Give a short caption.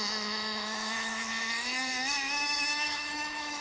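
Kyosho GT32 two-stroke nitro marine engine in an RC boat running at part throttle on the water. Its high buzzing note steps up and down several times as the throttle is eased and opened.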